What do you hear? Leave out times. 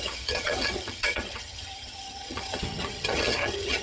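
Steel ladle stirring and scraping onion-tomato masala frying in oil in an aluminium pressure cooker.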